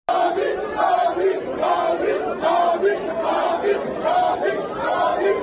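A large crowd shouting and chanting together with raised voices, in a repeating rising-and-falling pattern. It starts abruptly after a split second of silence near the start.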